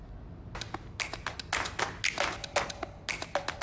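A quick, irregular series of sharp clicks or taps, about fifteen of them, starting about a second in.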